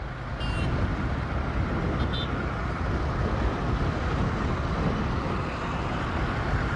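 Motorcycle running at road speed, heard from the pillion seat: a steady rush of wind and road noise over the engine.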